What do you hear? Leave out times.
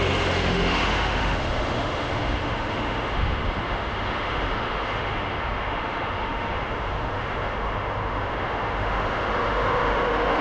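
Wind and road noise on the camera while riding, with a steady low rumble.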